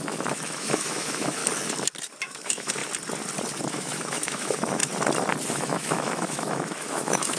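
Mountain bike running fast down a dirt singletrack: tyres rolling over the trail and the bike rattling and clicking over bumps, with wind on the microphone. The noise drops away sharply for a moment about two seconds in.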